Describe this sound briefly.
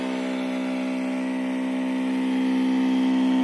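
Battery-powered knapsack sprayer pump running steadily with a constant electric hum as it pushes fungicide solution into a drip irrigation line.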